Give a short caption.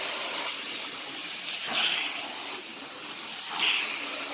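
Carpet-cleaning extraction wand hissing steadily as it sprays and sucks water through the carpet.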